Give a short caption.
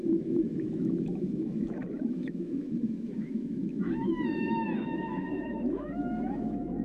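Humpback whale calls heard underwater: pitched cries that glide up and down over a steady low water noise.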